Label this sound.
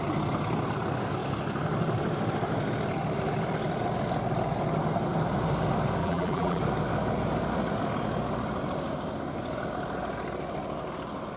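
diesel locomotive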